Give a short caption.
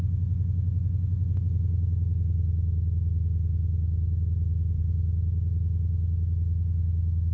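2013 Mustang GT's 5.0 V8 cold-starting through Ford Racing Touring axle-back mufflers by Borla with a Borla X-pipe.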